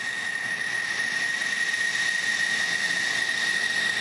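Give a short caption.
Aircraft engine running steadily.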